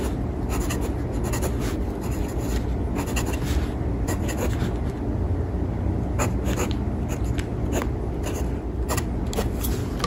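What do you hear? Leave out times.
Steel medium nib of a Ranga Salmon fountain pen writing on lined notebook paper: faint, irregular scratching of short pen strokes.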